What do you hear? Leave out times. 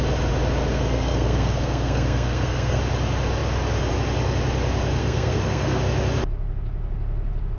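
Heavy diesel dump truck engine running steadily, its sound changing abruptly at a few cuts between clips.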